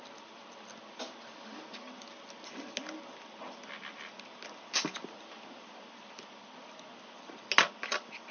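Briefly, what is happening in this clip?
Small plastic parts of a portable neck fan being handled and pried apart: scattered sharp clicks and taps with quieter handling noise between.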